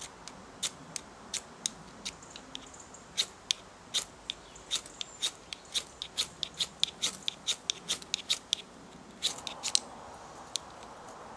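Ferrocerium rod (fire steel) struck over and over: dozens of quick, sharp scrapes at an uneven pace, some in rapid runs, throwing sparks at damp birch-bark shavings that are not catching.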